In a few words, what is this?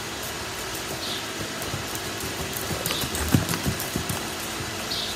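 horse hooves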